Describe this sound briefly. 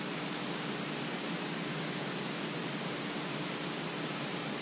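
Steady hiss with a faint, steady low hum (room tone), with faint rustling as sports cards are handled.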